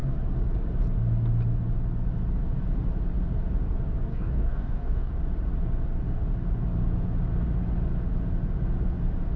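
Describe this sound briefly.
Porsche 911 flat-six engine running while driving, with steady tyre and road noise; the engine note shifts up and down in pitch.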